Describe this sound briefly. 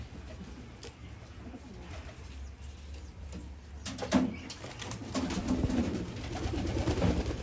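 Pigeons cooing in several drawn-out bouts, over a low steady rumble.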